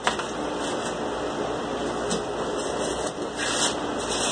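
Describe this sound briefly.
Hand work on cardboard.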